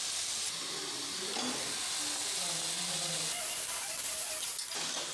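Chicken pieces sizzling as they fry in hot masala in an aluminium pressure cooker, a steady hiss. Two short metal clinks come from the slotted spoon, one about one and a half seconds in and one near the end.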